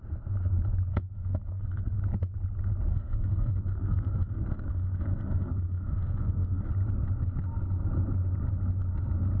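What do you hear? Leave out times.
Mountain bike ridden fast down a loose gravel trail: a steady low rumble of wind buffeting the helmet-camera microphone and tyres on stone.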